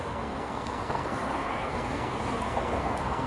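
Road traffic noise, an even hum of passing cars that slowly grows louder.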